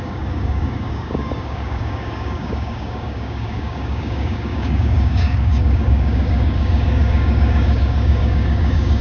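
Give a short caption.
Freight train of tank cars rolling past.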